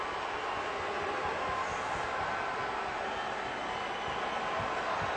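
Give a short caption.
Large arena crowd cheering and shouting in a dense, steady wash of voices, with scattered low thumps.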